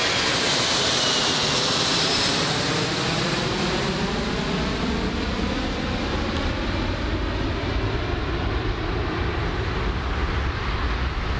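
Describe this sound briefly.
Four-engine jet airliner climbing away after takeoff, its engines running with a steady roar.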